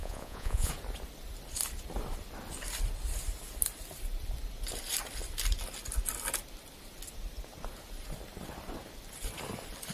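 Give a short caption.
Snowshoes in deep snow.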